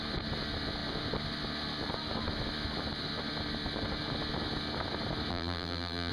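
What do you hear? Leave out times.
Motorboat engine running steadily at towing speed, with the rush of water in the wake and wind on the microphone.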